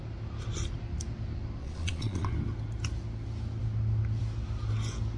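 Soup being sipped from a spoon, with a few faint light clicks, over a steady low hum.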